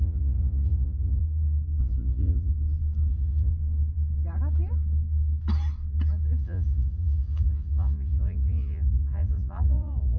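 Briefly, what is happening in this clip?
Steady, pulsing low rumble of wind on the microphone of a camera riding a chairlift.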